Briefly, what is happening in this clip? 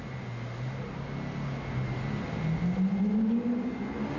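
Lamborghini Aventador V12 engines. A car accelerates hard away, its pitch rising steeply.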